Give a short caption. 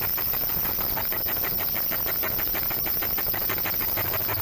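Metal meat grinder crushing sticks of chalk: a steady, dense crackling and grinding as the chalk is forced through the grinder plate.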